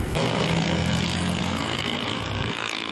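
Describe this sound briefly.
Jet engine noise from an Airbus A321neo climbing away after takeoff.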